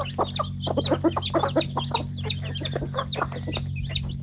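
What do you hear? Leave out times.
Chickens clucking, a mixed flock of roosters and hens calling in many short clucks throughout.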